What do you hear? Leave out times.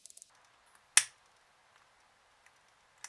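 Handling noises from a thick leather holster with metal snap fasteners, a stitching needle and a brass compass: scattered sharp clicks and light metallic clinks at irregular intervals.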